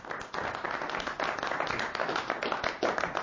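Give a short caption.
Audience applauding, many hands clapping together.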